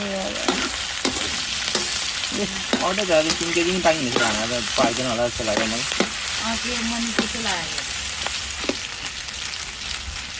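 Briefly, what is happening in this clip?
Food sizzling steadily as it fries in a pan, with a stirring utensil clicking and scraping against the pan many times.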